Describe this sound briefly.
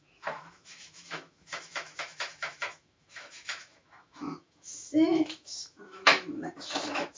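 A pen colouring on cardboard.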